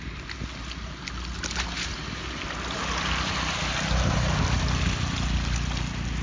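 Water splashing and streaming off a wet cast net as it is hauled up out of a canal, loudest about halfway through, over a steady rumble of wind on the microphone.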